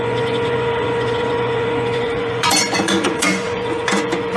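Arc sub-1 kg gas coffee roaster running with a steady hum. From about halfway in, several sharp metallic clicks and knocks as its metal parts by the chaff collector are handled.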